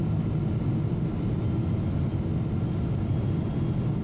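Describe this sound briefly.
Cabin noise inside a Boeing 777-200ER airliner in descent: a steady, dense rumble of engine and airflow.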